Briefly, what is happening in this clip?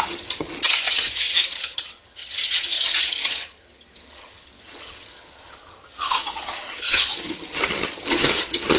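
Close-miked eating sounds: food being bitten and chewed, with irregular crisp crunches and clicks.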